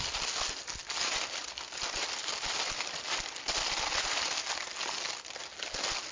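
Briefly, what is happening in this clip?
Plastic packaging crinkling and rustling as a pair of flip-flops in a clear plastic bag is pulled from a poly mailer and handled, a dense run of small crackles.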